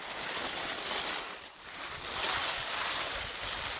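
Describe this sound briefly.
Wind buffeting the microphone while skiing downhill, with skis hissing and scraping over packed snow.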